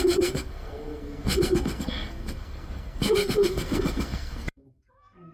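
Tabby cat making short, raspy, laugh-like bursts of rapid pulses while being scratched under the chin, three times about a second and a half apart. The sound cuts off suddenly near the end.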